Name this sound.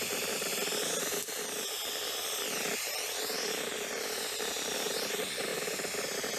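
spray paint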